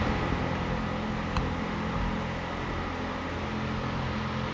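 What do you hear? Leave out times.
Steady low machine hum with an even hiss.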